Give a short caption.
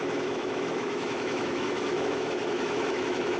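1988 Evinrude 55 HP commercial two-stroke outboard motor running steadily.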